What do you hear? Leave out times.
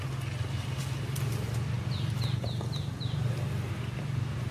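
A bird calling in quick runs of short falling chirps, four or five at a time, over a steady low hum and a few light crackles.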